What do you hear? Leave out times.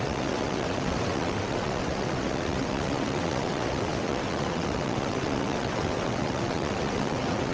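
Steady rushing of a waterfall, water pouring over a dam spillway and through rapids.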